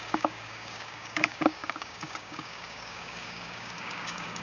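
Scattered light clicks and rustles of hands at work in low plants and soil at a pond's edge, bunched in the first two seconds, over a faint steady outdoor hiss.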